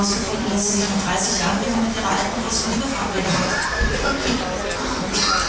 ringo - public viewing: tatort
at sunday evenings, millions of germans are watching Tatort, a very popular crime thriller. more and more it becomes a public event, to go to your favorite pub or club to watch TV.
20 September 2009